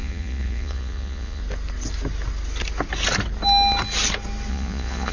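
Car engine idling, heard from inside the parked car as a steady low hum, with a few faint clicks or rustles in the middle.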